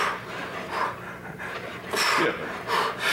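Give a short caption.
A man breathing hard and panting through repeated reps on a weight machine.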